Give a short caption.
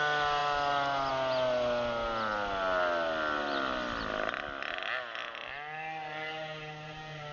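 Go-kart's small engine running, its pitch wavering up and down with the throttle.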